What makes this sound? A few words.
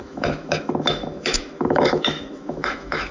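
spoon and bowl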